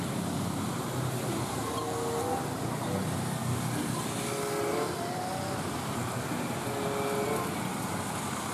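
Busy road traffic: a dense stream of motor scooters, cars and trucks, including a cement mixer truck, running past with a steady rumble of engines and tyres. Short pitched tones come and go over it.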